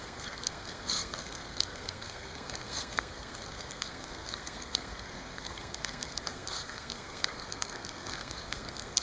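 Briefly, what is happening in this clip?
Chihuahua licking and smacking its lips on sticky peanut butter: faint, irregular wet clicks and smacks of tongue and mouth.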